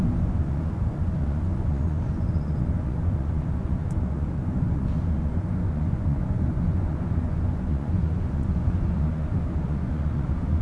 berlin: mergenthalerring - A100 - bauabschnitt 16 / federal motorway 100 - construction section 16: mobile concrete plant
mic in a precast concrete ring, drone of the plant, worker busy with a hose
the motorway will pass through this point
the federal motorway 100 connects now the districts berlin mitte, charlottenburg-wilmersdorf, tempelhof-schöneberg and neukölln. the new section 16 shall link interchange neukölln with treptow and later with friedrichshain (section 17). the widening began in 2013 (originally planned for 2011) and will be finished in 2017.
january 2014